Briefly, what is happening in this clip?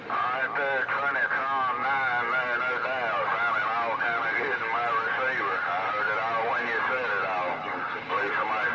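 Distorted, unintelligible voices of other stations received through a Galaxy CB radio's speaker on channel 28. The speech warbles and wavers over a steady hiss and a low hum from the radio.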